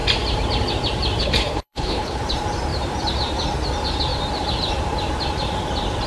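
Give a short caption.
Small birds chirping and trilling.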